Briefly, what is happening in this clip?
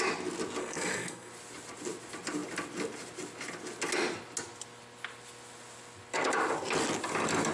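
Screwdriver backing sheet-metal screws out of a gas furnace's damper assembly.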